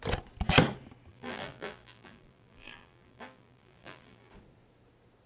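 Handling noise: a quick cluster of knocks and clatters about half a second in, then a few fainter clicks and rustles, over a low steady hum.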